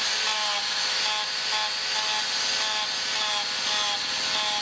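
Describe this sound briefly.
Angle grinder with a sanding disc shaping a wooden knife handle: the motor whines and its pitch wavers up and down as the disc works the wood.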